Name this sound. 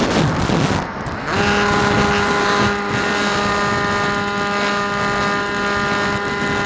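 RC airplane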